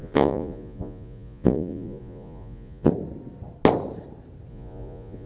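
Distant gunshots from other shooters: four separate sharp cracks a second or so apart, each trailing off in a short echo.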